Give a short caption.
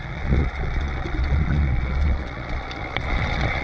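Muffled underwater rush and rumble of moving water picked up by a submerged action camera.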